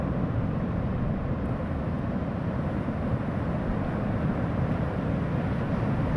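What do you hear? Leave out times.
Steady low rush of ocean surf against a rocky shore.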